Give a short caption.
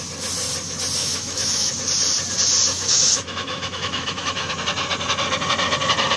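Live-steam model tank locomotive on a ridden garden railway pulling away.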